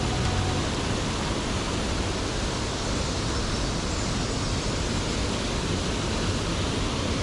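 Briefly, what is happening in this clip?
Water pouring over a low stream weir into the plunge pool, a steady rushing roar.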